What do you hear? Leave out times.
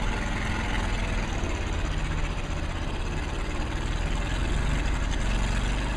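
Walk-behind snowblower's small gasoline engine running steadily as it clears snow, its pitch shifting a little under changing load.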